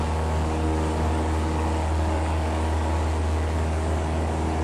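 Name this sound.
aircraft engine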